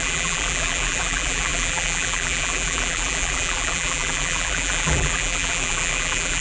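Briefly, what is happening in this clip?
Steady sizzling hiss from cooking on the stove.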